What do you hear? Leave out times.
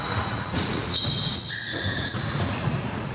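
Basketball game on a gym court: sneakers squeak in short, high chirps on the floor and a basketball bounces, over a steady low hum.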